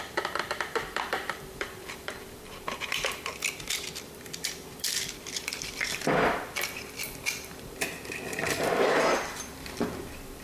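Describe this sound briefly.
Clicks and rattles of a plastic string-trimmer head being handled and nylon trimmer line being pulled out.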